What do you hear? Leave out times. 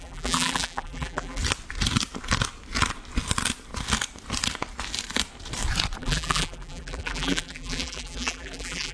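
A border collie biting and chewing raw meat, with many quick, irregular wet crunches and chomps close to the microphone.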